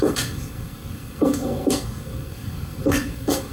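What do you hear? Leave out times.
Pairs of short, sharp percussive clicks.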